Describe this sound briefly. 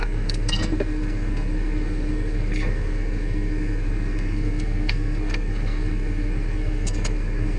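Bucket truck's engine idling steadily, with scattered metallic clinks of chain and hardware.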